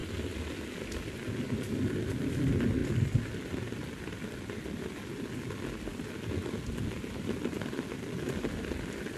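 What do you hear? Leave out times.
Heavy rain falling steadily on a paved road and grass.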